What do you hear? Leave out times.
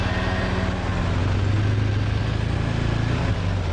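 BMW R1200RT's flat-twin engine running under way, a steady low engine note that varies only slightly.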